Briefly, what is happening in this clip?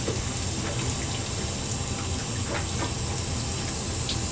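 Shower spray running steadily, water splashing off a person's back and the stall walls.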